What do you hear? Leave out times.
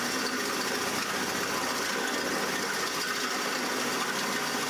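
Ryobi cordless drill running steadily with a 5/16-inch bit, drilling out the centre of a soft aluminium rivet in a steel door panel.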